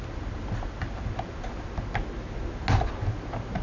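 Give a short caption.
Scattered small clicks from the plastic shell of a Xiaomi Mi Drone 4K remote controller as it is pried open by hand.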